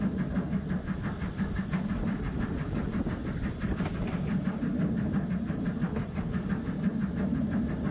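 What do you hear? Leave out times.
BR Standard Class 5 steam locomotive 73156 running along the line, heard from the engine itself: a steady, loud mix of wheel-on-rail clatter and steam hiss.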